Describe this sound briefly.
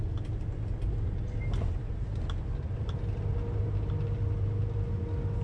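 Semi truck's diesel engine and road noise heard from inside the cab, a steady low drone while the truck rolls slowly.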